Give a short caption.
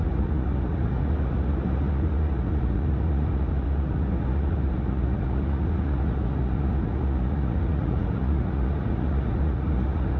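Steady cabin noise inside a Bombardier CS100 airliner on final approach: its Pratt & Whitney PW1500G geared turbofan engines and the rushing airflow as one unbroken roar, heaviest in a deep low rumble, with no change in level.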